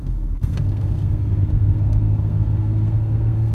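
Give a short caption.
Dodge Challenger's engine and road noise heard from inside the cabin while driving: a low rumble.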